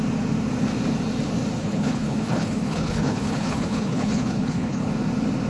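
JCB 3DX backhoe loader's diesel engine running steadily as the backhoe arm works, a constant low hum without distinct knocks.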